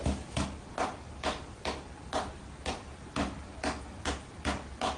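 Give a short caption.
A cat's paw and a person's hand slapping together in a pat-a-cake game.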